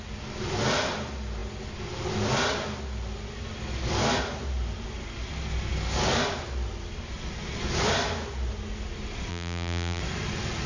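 Newly installed carbureted V8 revved by hand at the carburetor throttle linkage: five quick blips, each dropping back to idle, then running steadily near the end.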